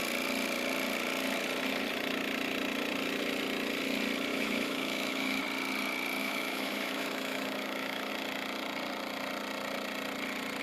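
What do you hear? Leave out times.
Homemade vibratory particle separator running steadily: its vibration motor shakes the metal screen with a constant mechanical buzz and rattle as wood shavings bounce across it.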